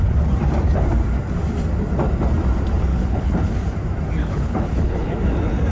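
A steam-hauled 35-series passenger coach running, heard from inside: a steady low rumble with scattered knocks and clatter from the wheels and running gear.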